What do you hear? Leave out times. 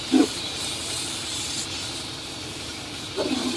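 Firefighter's hose spraying a jet of water into a burnt-out truck cab.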